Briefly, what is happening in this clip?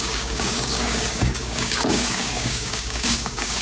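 Thick, fluffy dish soap paste squelching and crackling as a sponge is pressed and squeezed through it, with many short pops and clicks.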